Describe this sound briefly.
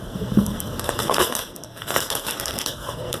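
Small clear plastic bags of diamond-painting drills crinkling as they are handled, in scattered short bouts.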